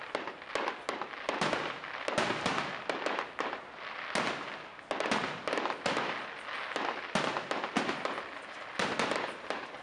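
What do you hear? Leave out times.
Aerial fireworks display.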